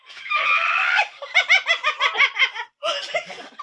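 People laughing hard. The laughter breaks into a rapid run of short, high "ha" pulses, several a second, then picks up again in a fresh burst about three seconds in.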